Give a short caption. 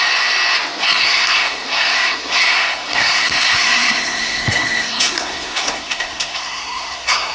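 Garment inkjet printer printing onto a T-shirt.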